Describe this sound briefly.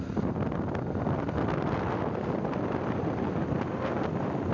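Wind buffeting the microphone of a moving motorcycle, mixed with the bike running along the road.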